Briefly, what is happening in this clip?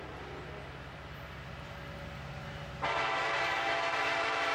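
Norfolk Southern diesel freight locomotive sounding its multi-note air horn as it approaches and passes.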